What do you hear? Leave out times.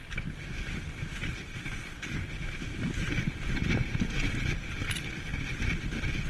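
Skis sliding and swishing through deep powder snow, with wind noise on the microphone and scattered knocks.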